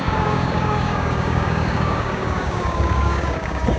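Iseki TS3910 tractor's diesel engine running steadily, heard close behind the tractor as it drives.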